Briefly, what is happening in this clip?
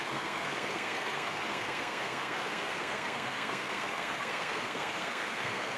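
Small waterfall: water rushing steadily over rocks into a pool, heard from right beside the falling water.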